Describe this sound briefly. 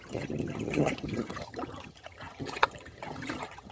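Feet wading through shallow water and wet grass, with irregular sloshes and swishes and a few sharp clicks, while wind buffets the microphone.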